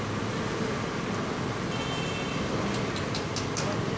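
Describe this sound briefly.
Steady noise of a wood-fired kitchen as food cooks in karahi woks.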